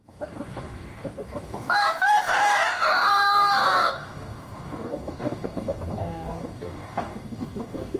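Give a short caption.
Roosters crowing again and again.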